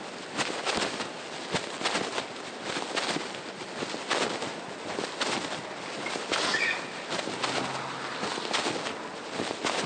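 Pocket fabric rubbing and scraping against a phone's microphone while the wearer walks: a dense, irregular run of crackles and knocks.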